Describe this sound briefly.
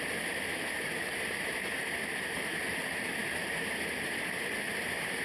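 Mountain stream rushing over boulders in a small cascade: a steady, unbroken rush of water.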